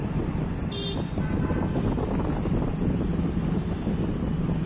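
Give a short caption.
Steady engine drone and road noise from riding in a moving auto-rickshaw through city traffic.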